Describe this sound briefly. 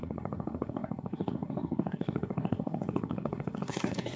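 An engine runs throughout with a fast, even pulsing beat.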